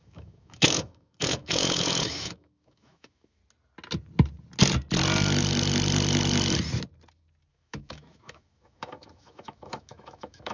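Cordless impact driver running on the rear-seat mounting nuts, zipping them loose in two runs: a short one about a second in and a longer one of about two seconds near the middle. A few sharp clicks come before the runs, and light metallic clicks and rattles from handling the loosened nuts and seat bracket come after them.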